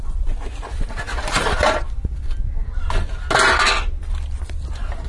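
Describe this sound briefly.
Irregular clicking and clattering of handled objects, with four louder scraping rushes.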